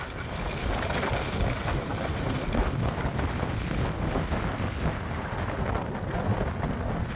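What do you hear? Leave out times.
Wind rushing over the microphone of a skier's camera during a downhill run, with skis swishing over packed snow through the turns.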